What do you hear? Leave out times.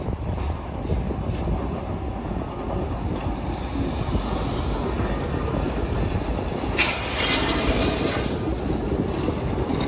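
New Jersey Transit Hudson-Bergen light rail car rolling past close by on street track, with a steady low rumble and a high wheel squeal as it takes the curve.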